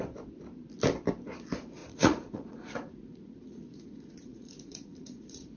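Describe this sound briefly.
Foil trading-card pack wrapper being torn open and crinkled by hand, with scattered clicks of cards being handled.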